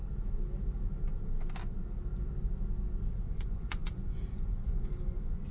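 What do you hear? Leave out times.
Steady low rumble of an Amtrak Empire Builder passenger car running on the rails, heard from inside the car, with scattered clicks and rattles.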